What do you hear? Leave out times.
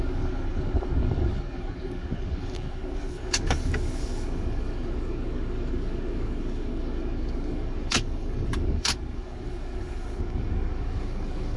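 Mercedes-Benz E250's 2.0-litre turbo engine idling, a steady low hum heard from inside the cabin.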